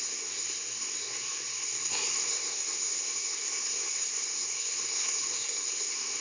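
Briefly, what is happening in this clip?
Chopped onion and garlic sizzling steadily in hot oil in a steel pan.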